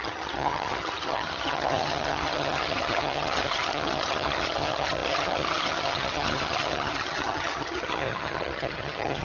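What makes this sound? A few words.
stream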